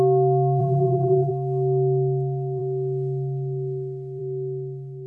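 A meditation bowl bell struck once, ringing out in a few steady tones that slowly fade with a gentle wavering pulse.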